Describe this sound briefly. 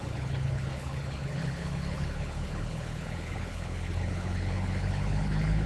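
Heavy vehicle's engine heard from inside its cab, running low and steady while creeping in stop-and-go traffic. Its pitch rises and falls several times as it pulls forward and eases off.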